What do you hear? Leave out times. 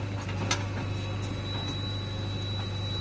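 JCB 3DX backhoe loader's diesel engine running steadily while the backhoe digs, with a few sharp knocks of the bucket against rubble and broken concrete.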